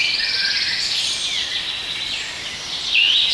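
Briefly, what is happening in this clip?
Rainforest ambience.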